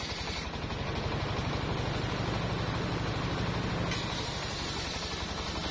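Mobile circular sawmill at work: its engine runs with a rapid, even beat while the large circular blade rips through timber with a high hiss. The cutting hiss drops away about half a second in and comes back about halfway through as the next cut starts.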